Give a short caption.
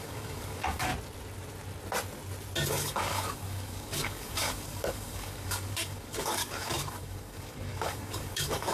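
A metal spoon scraping and clinking against the plate and the metal pot while stirring minced beef, tomato paste and spices that sizzle in the pot.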